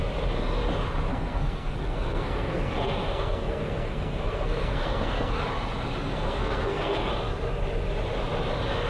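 Steady background rumble and hiss.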